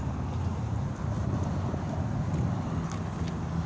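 Steady low rumble of road traffic, with a steady engine hum coming in during the last second.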